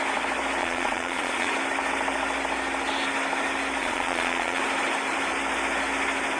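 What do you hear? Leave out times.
Motorboat engine running steadily under way.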